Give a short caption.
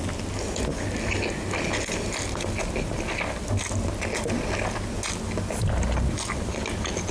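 A person eating instant noodles close to the microphone: chewing with many small, irregular wet clicks.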